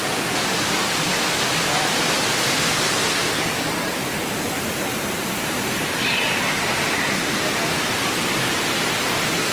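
Steady rushing of a waterfall, a loud even hiss that eases slightly about three and a half seconds in.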